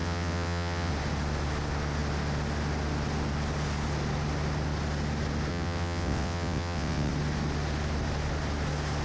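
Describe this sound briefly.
Cessna 172's piston engine and propeller running steadily in cruise flight: a constant low drone with the rush of airflow over it, heard from a camera under the wing.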